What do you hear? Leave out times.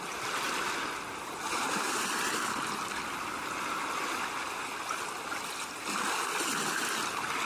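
Sea waves breaking on a beach.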